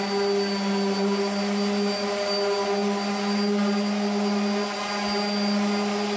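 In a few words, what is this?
orbital sander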